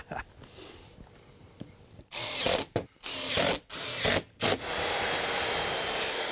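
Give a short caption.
Cordless impact driver driving screws into wooden boards: two short bursts.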